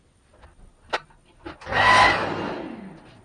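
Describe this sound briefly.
A click.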